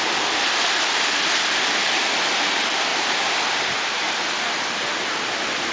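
Ocean surf breaking and washing through the shallows: a steady rush of water.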